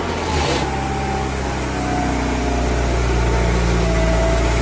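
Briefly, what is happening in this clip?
1993 Mazda Miata's 1.6-litre four-cylinder engine running at low revs as the car creeps up onto ramps.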